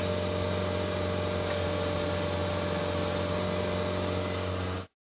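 Horizontal directional drill rig's diesel engine and hydraulics running steadily, heard at the operator's console as a steady hum with a few even tones. It cuts off suddenly about four and a half seconds in.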